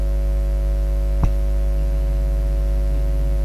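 Steady electrical hum from the sound system, a low mains buzz with several steady tones over it, and a single click about a second in.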